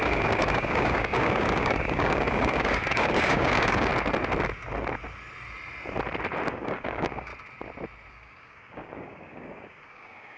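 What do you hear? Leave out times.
Wind rushing over the microphone of a Derbi Terra Adventure motorcycle under way at road speed.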